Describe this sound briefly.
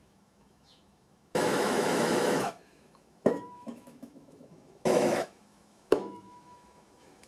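Handheld rotary tool cutting a circle out of a plastic storage tote lid.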